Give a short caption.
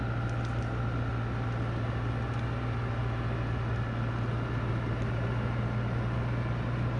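Diesel engine of a loaded log truck running steadily under load as it crawls up a muddy slope, with a steady whine above the low engine note.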